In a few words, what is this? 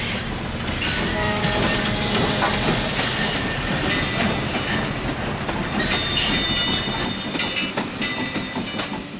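train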